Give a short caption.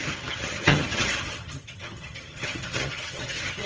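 Irregular knocks, clunks and rustles of frozen food packages and plastic freezer bins being handled and moved around in a side-by-side freezer.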